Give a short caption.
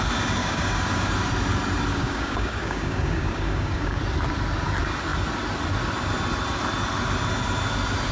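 Wind rumbling irregularly on the microphone over a steady low hum of vehicle noise.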